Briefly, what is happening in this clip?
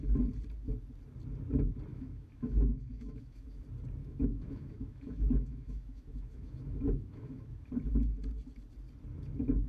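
Sculling shell being rowed: water rushing along the hull and the oars working in a steady stroke rhythm.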